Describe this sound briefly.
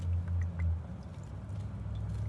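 Wooden stick stirring and pressing wet clay slurry through a mesh strainer over a bowl of water.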